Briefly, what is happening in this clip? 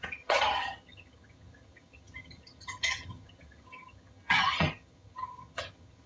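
Metal spatula and wire spider strainer clinking and scraping against a pot of hot oil in irregular knocks, as fried vegetable fritters are lifted out, with the frying oil crackling lightly.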